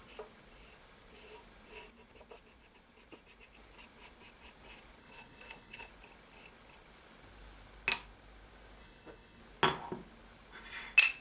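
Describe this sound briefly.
Small metal-on-metal workshop sounds: a steel scriber scratching through blue layout fluid on a metal bar, heard as light scratchy ticks.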